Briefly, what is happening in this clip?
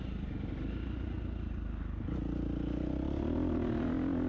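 2017 Husqvarna FC350's 350 cc four-stroke single-cylinder engine under hard riding, revving up and down as the throttle opens and closes.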